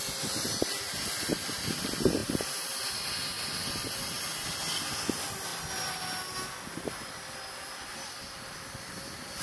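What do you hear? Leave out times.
ALZRC 450-class electric RC helicopter flying overhead: a thin high motor and rotor whine over a rushing blade hiss, rising and falling in pitch as it manoeuvres.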